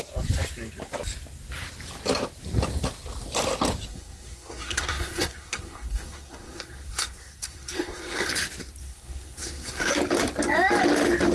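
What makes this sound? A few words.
voice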